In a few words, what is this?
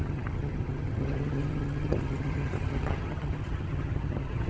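jeep engine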